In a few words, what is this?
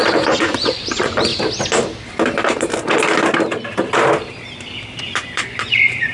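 plastic packaging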